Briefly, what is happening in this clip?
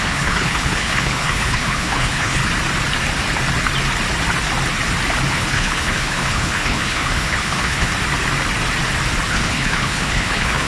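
Floodwater pouring from a reservoir spillway and rushing down the channel below: a steady, even rush of water that does not change.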